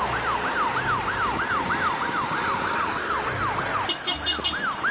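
Ambulance siren sounding a fast yelp: a rapid rise-and-fall wail repeating about three times a second. About four seconds in, a brief run of higher-pitched beeps joins it.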